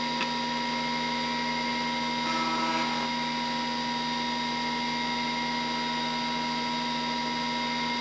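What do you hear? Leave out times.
Hitachi DK522C-10 5.25-inch SCSI hard drive powering up.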